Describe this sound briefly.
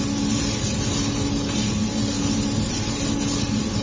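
Roasted robusta coffee beans rustling and rattling as a hand stirs them in a coffee roaster's steel cooling tray. Under it run a steady airflow hiss and a low machine hum that swells and fades at an even rhythm.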